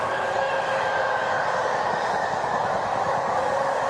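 Locomotive-hauled test train, top-and-tailed by Class 73 locomotives, running on the track: a loud, steady rail rumble with a steady tone running through it.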